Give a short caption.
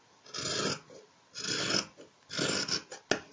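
Scissors cutting through folded cotton jersey fabric.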